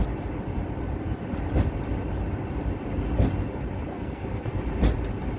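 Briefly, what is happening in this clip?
Inside the patient compartment of a moving ambulance: a steady low rumble of engine and road noise, with the body rattling and clunking over bumps.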